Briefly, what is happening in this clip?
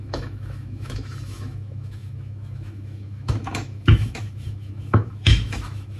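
Wooden rolling pin knocking and clacking against a wooden chopping board as pastry is rolled out and the pin is set down and picked up: about seven scattered sharp knocks.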